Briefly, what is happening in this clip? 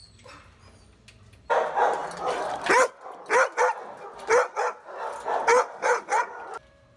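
Dogs barking and yipping in shelter kennels, in short repeated barks.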